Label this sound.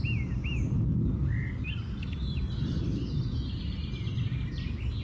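airplane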